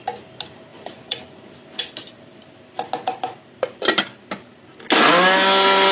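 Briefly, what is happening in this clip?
A spoon scraping and knocking inside a steel mixer-grinder jar full of chopped coriander and green chillies.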